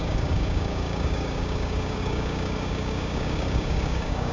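Motorcycle engine running steadily while riding, with a constant rush of wind and road noise.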